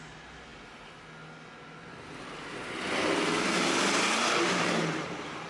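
A car driving past close by: engine and road noise swell loudly a few seconds in, hold for about two seconds, then fade away. A low steady engine hum lies underneath.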